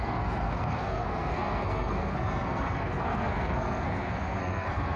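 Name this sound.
reversing alarm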